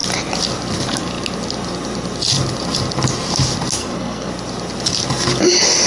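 Soft squishy toy being squeezed and kneaded between the fingers, making small sticky clicks and squelches. About five and a half seconds in comes a louder short sniff as the toy is held to the nose.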